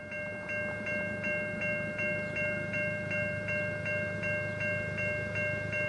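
Level crossing warning bell ringing at an even pace, a little under three strokes a second, over a steady tone. A low rumble from the approaching train lies underneath.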